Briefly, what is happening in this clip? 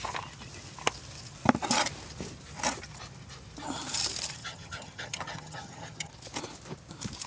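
Spade scooping compost and tipping it into a plastic tub: the blade scrapes and the soil spills and rustles in, in short irregular bursts.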